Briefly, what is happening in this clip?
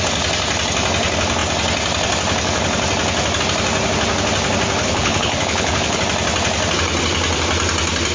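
Engine-driven rice threshing machine running steadily: the engine's low, even hum under the dense whirring noise of the threshing drum as paddy bundles are fed in.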